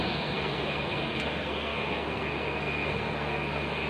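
Steady low mechanical hum and hiss of background machinery, even throughout, with no distinct tool clicks.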